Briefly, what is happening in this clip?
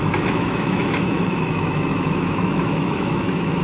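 JCB 3DX backhoe loader's diesel engine running steadily as the machine works in deep mud, with a few short clanks.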